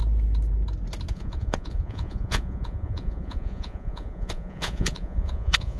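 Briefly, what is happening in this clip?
Audi A6 C5 Allroad's 2.5 TDI V6 turbo-diesel heard from inside the cabin at low revs during gentle driving, a low drone with road rumble. Its pitch rises and drops several times as speed changes and the tiptronic automatic shifts.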